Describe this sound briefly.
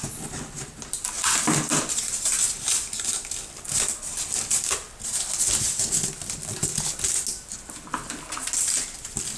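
Crumpled brown paper strips rustling and crinkling as they are pressed and folded onto the rim of a cardboard box, with scattered sharp clicks and taps.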